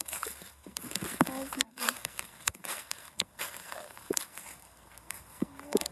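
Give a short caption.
Footsteps walking through dry leaves and twigs on a forest floor, with irregular crunches and sharp snaps. A few brief vocal sounds from a person come in between.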